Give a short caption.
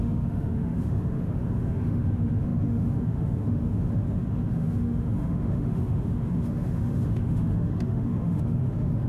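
Steady car cabin noise while driving at an even speed: engine and tyre rumble, low and unchanging.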